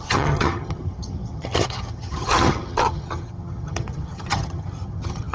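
Handling clacks and knocks from an AR-15 rifle and its polymer magazine, a few separate sharp hits, the loudest two a little past the middle.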